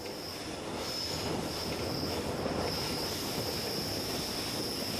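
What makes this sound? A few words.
train horn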